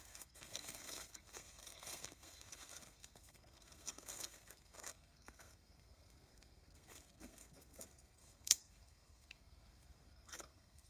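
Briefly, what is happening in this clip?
Small dry twigs snapping one at a time, about half a dozen sharp cracks spread out, with soft crinkling of dry leaves early on as they are broken and packed into a small titanium fire box as kindling.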